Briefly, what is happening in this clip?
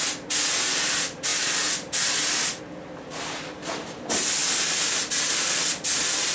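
Gravity-feed spray gun on a compressed-air line spraying clear lacquer in passes: a hiss that starts and stops with each pull and release of the trigger.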